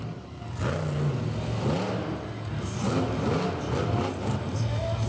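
War Eagle monster truck's engine revving hard in repeated bursts, its pitch climbing and dropping off again and again as the driver works the throttle in the dirt.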